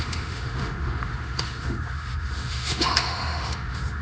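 A few faint clicks and knocks of a cup-type oil filter wrench being worked on a car's oil filter, over a low steady background hum.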